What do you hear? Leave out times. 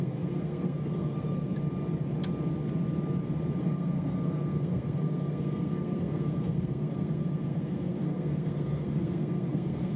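Steady cabin noise inside an Airbus A320 airliner: an unchanging low drone with a thin, faint steady whine above it and a few light ticks.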